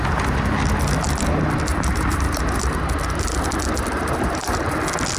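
Steady rumble and road noise of a vehicle in motion, with many small rattles and clicks scattered through it.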